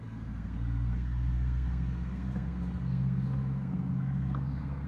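Low, steady engine hum with a few held low tones, growing louder over the first second and then holding level.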